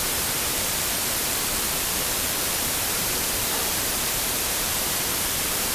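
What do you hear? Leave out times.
Steady, even hiss of background noise with no distinct events, typical of a recording's microphone or room noise.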